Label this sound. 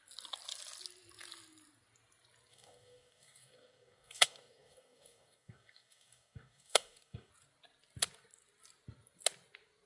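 masonry work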